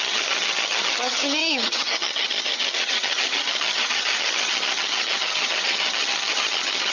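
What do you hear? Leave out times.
A spirit box, a radio rapidly sweeping through stations, hissing with loud static chopped into a fast even stutter.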